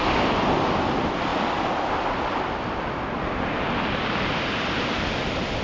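Waves breaking and washing up a shingle beach: a swell of surf at the start, a second about three and a half seconds in, fading out at the very end.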